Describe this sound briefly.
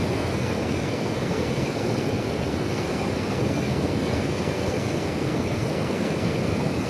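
Steady rush of a swollen, fast-flowing river.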